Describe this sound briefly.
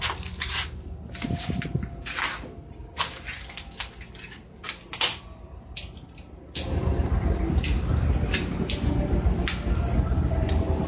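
Scattered light clicks and knocks from someone moving about and handling the camera inside a steel hull.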